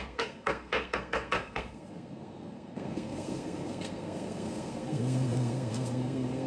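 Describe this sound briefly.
Kitchen knife rapidly chopping raw salmon on a cutting board.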